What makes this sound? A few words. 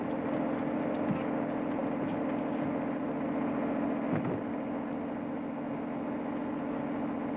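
vehicle engine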